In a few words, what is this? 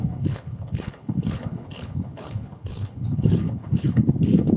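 ratchet wrench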